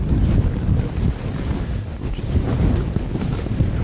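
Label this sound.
paper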